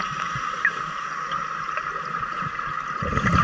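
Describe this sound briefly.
Scuba breathing heard underwater.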